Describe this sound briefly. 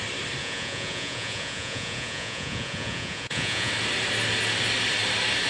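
Truck-mounted hose spraying: a steady hiss of the spray jet over the low, steady running of the truck's engine and pump.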